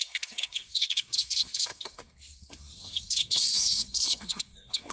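A macaque, most likely the dangling infant, gives a rapid series of short high-pitched squeals and chirps, then a longer shrill cry about three and a half seconds in.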